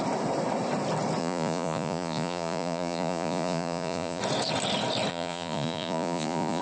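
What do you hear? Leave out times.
Metal lathe running while a large twist drill bores into a spinning metal workpiece, the cut flooded with cutting oil.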